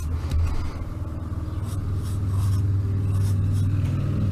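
Coloured pencil scratching on paper in a series of short drawing strokes, over a steady low hum.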